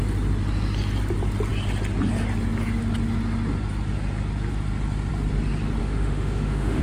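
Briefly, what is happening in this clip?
Excursion boat's engine running with a steady low hum while the boat moves in the lock.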